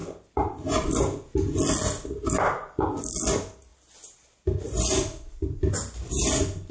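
Sharp hand edge tool shaving a wooden Windsor chair seat in a series of short, quick cutting strokes, roughly one a second, with a pause about three and a half seconds in.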